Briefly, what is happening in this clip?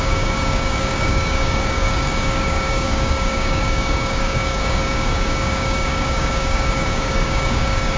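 Binaural-beat sine-wave tones: several steady pure tones at different pitches, held unchanging over a constant white-noise hiss.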